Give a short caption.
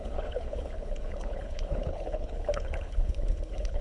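Muffled underwater water noise picked up by a submerged camera: a steady low rumble with a hissing band above it and scattered faint clicks.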